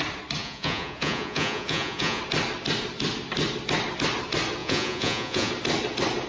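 Hammer blows on a door frame: a steady run of about three strikes a second that stops near the end.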